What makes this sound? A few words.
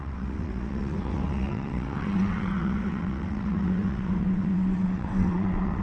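vehicle engine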